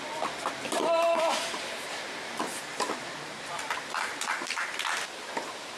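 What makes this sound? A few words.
tennis ball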